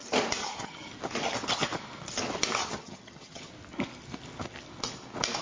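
Metal spatula scraping and clinking against a steel kadai as thick mutton masala is stirred, in irregular strokes.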